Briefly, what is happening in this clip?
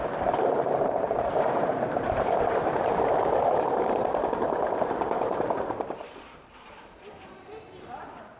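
Skateboard wheels rolling over rough street pavement.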